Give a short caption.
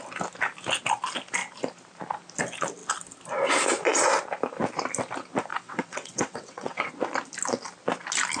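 Close-miked eating sounds from a person eating creamy toowoomba pasta with wide noodles and shrimp: wet chewing and lip smacks throughout.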